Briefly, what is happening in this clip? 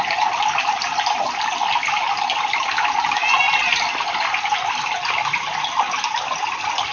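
Steady rush of bubbling, churning water in a goldfish aquarium, its surface stirred by bubbles.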